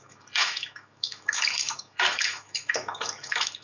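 A spoon stirring chunks of raw beef, onion and tomato through watery masala in an aluminium pressure-cooker pot, giving uneven sloshing and splashing strokes. The sharpest strokes come about half a second in and again around two and three seconds.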